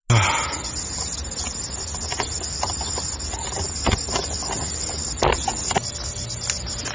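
Insects chirping steadily in the bankside grass, a continuous high-pitched trill. Scattered clicks and knocks of handling sit over it, the sharpest about five and a half seconds in. The sound cuts in suddenly just after the start.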